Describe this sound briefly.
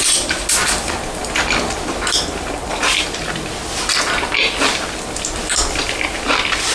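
A person slurping and chewing zucchini noodles eaten off metal chopsticks: a run of short, wet mouth sounds scattered throughout.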